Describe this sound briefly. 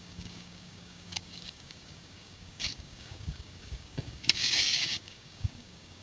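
Loose plastic building bricks handled and shifted in a plastic plate: scattered small clicks of pieces knocking together, and two short rustling scrapes.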